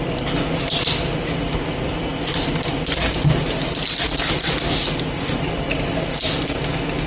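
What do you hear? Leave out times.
Aluminium foil crinkling and a knife cutting down through a baked brownie on the foil, heard as a string of short scratchy rustles with a few light taps.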